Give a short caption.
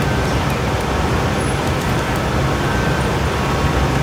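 Steady roar of a glassblowing hot shop's gas-fired burners and ventilation.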